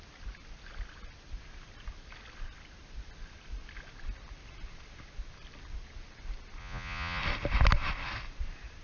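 Small waves lapping at a rocky shoreline, with a low rumble of wind on the microphone. About seven and a half seconds in comes a second of rustling with one sharp knock, the loudest sound.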